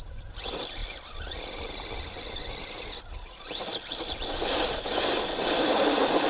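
RC rock crawler's Hobbywing AXE brushless motor and portal-geared drivetrain whining as it is throttled up a steep rock climb, the pitch rising and falling several times as the tires search for grip, easing off briefly just before the middle and then holding a steadier whine near the end.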